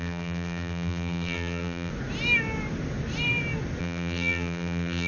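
An animal calling five times, about a second apart: short, high, meow-like calls that fall in pitch, over a low steady background hum.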